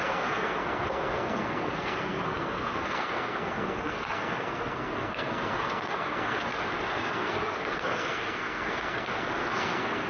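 Ice hockey play heard at the rink: skates scraping the ice in a steady wash of noise, with a few sharp clicks of sticks and puck now and then.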